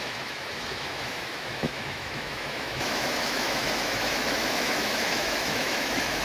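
Steady rushing of a flowing river, a little louder from just before halfway through. A single short click comes about one and a half seconds in.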